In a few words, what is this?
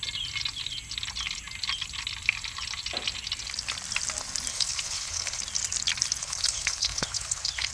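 frying food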